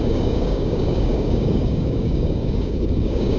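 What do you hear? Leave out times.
Wind buffeting the microphone of a rider coasting fast downhill: a loud, steady, low rumble that does not let up.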